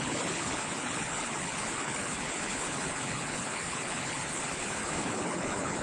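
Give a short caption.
Steady rush of a mountain stream and waterfall.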